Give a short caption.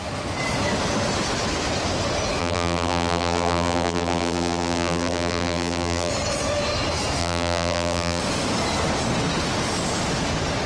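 Freight train cars rolling past, a loud steady rumble of steel wheels on rail with a thin squeal from the wheels running through it.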